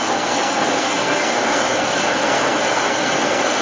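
A 48-inch Webster Bennett vertical turret lathe running under power with its turret ram power-feeding downward: a steady, even whir of the machine's motors and drives with a faint steady whine.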